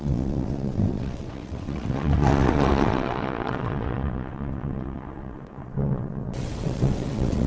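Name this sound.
thunderstorm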